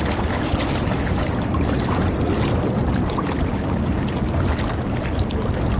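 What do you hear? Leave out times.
Wind rushing over the microphone: a steady low rumble with no clear rise or fall.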